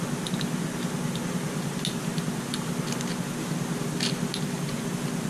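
Scattered light clicks and taps of a metal Parker Jotter-type ballpoint refill being fitted into a metal pen barrel by hand, the sharpest about one and a half seconds in and a few more near the end.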